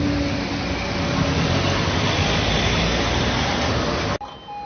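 Road traffic: cars drive across a level crossing close by, with engine and tyre noise. About four seconds in it cuts off abruptly, leaving a much quieter scene with faint short tones.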